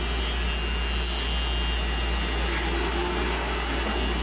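Steady low hum of a cosmetic-tattoo pen machine running as it works an eyebrow, with faint wavering tones in the middle.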